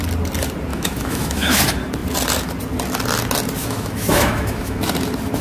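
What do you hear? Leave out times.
Cloth rubbing and wiping wet mortar across terracotta floor tiles, in irregular swishing strokes.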